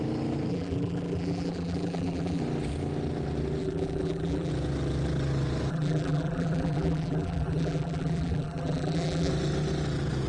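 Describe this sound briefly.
Engine of a lifted mud-bogging pickup truck running at low speed through a mud pit, a steady low engine note whose pitch wavers slightly.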